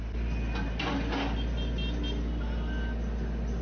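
Diesel engine of a JCB backhoe loader running steadily, heard from its cab while it loads a tipper truck. There are a few sharp knocks about a second in, and a horn starts sounding right at the end.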